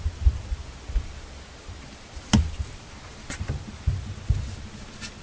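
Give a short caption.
Paper pages and a plastic glue bottle handled on a tabletop: soft low bumps throughout.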